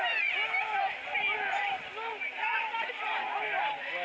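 Spectators at a football game talking and shouting over one another, a steady babble of many voices with no single voice standing out.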